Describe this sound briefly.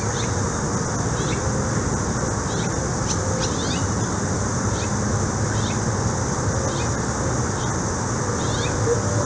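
Summer garden ambience.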